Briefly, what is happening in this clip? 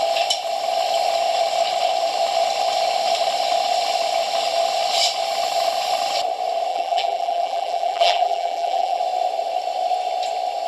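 Underwater ambience in a swimming pool: a steady hiss with a constant drone, broken by a few short clicks.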